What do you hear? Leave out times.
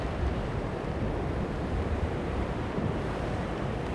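Wind and rough surf making a steady rushing noise.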